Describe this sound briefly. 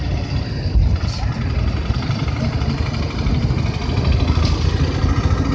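Street noise of a crowd and motorbikes.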